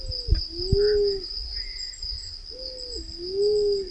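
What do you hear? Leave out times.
Black-naped fruit dove calling.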